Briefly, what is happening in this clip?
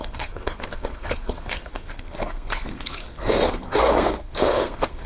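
Close-miked eating of spicy noodle soup: wet chewing and mouth clicks throughout, with about half a dozen louder, longer slurps as noodles are drawn in from the chopsticks.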